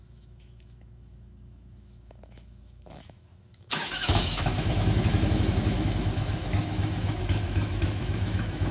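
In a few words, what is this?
motorcycle engine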